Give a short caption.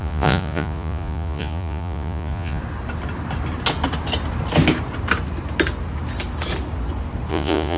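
Clinks and knocks of metal gear being handled: a steel ammo can set down on paving stones and a coiled stainless steel propane hose being unwound, its fittings jangling. About half a dozen sharper knocks stand out among lighter clattering.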